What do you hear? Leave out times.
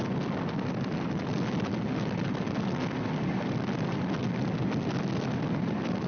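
Steady rush of wind and wheel-on-rail noise through the open window of a passenger coach running at about 104 km/h, with many small clicks over the running noise and wind buffeting the microphone.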